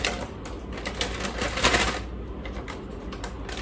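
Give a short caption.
Plastic microwave steam bag of frozen vegetables crinkling in rapid clicky rustles as it is shaken and emptied into a bowl.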